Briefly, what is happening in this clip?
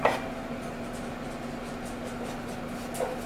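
A few light clicks and taps of a plastic container lid and a metal spoon as potato starch is scooped out.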